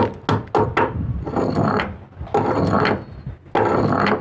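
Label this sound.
hammer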